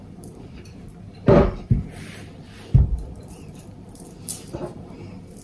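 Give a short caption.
Scattered knocks and clinks of kitchen utensils and a bowl handled on a table.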